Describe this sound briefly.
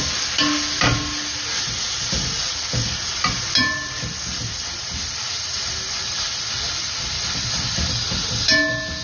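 Chicken thigh pieces browning in hot olive oil in an aluminum pot: a steady sizzle, with a metal spoon clinking and scraping against the pot now and then as the meat is stirred, the pot ringing briefly after the sharper knocks.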